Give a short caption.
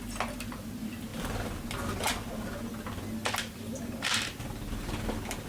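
Small seed-eating birds feeding at a plastic-bottle feeder of sorghum seed: scattered sharp taps and clicks of beaks and claws on the hard plastic.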